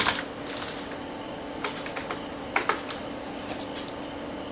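Computer keyboard being typed on: a scattered run of individual keystrokes, some close together, over a steady low background hum.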